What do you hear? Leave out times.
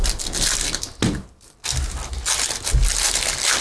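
Cardboard trading-card hobby box being opened and its foil card packs handled and ripped open: a run of irregular tearing, crinkling and rustling.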